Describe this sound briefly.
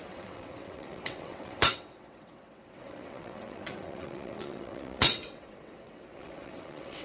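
Irregular sharp knocks of a wooden mallet striking a hot, twisted rail spike on a steel anvil, straightening the twist, about nine blows with long gaps between them. A steady background hum runs underneath.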